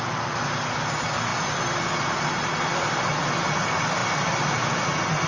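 Metro train on its track: a steady rumble with a low hum, a faint high tone joining partway through, and the level edging up toward the end.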